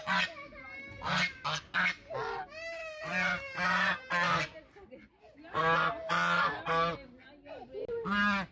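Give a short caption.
Hungry Chinese geese honking loudly, a quick run of harsh, nasal honks with several birds calling over one another.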